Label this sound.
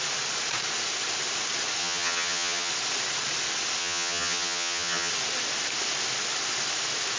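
ice axe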